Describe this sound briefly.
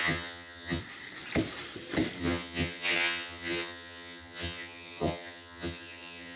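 Steady high-pitched drone of rainforest insects, a cricket-like chorus.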